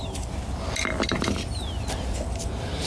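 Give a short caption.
Small metal carburetor parts and screws clinking as they are handled and fitted back onto a Cummins Onan QG 4000 generator.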